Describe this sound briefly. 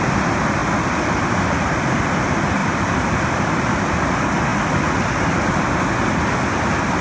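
A creek in flood, its muddy water rushing across a submerged road crossing and churning into whitewater over the downstream edge: a loud, steady, unbroken rush.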